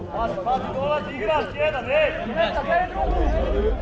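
Several men's voices calling out and talking over one another in the open air, as footballers and onlookers shout during play.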